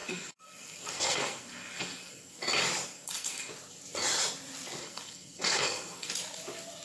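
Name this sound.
spoon stirring pan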